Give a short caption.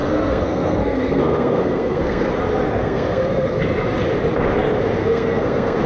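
Steady rumbling background noise of a large indoor arena hall, without a clear rhythm.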